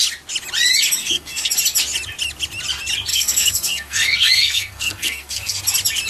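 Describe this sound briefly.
Budgerigars chirping: a dense, unbroken stream of short high chirps and squeaks, many rising in pitch, overlapping one another.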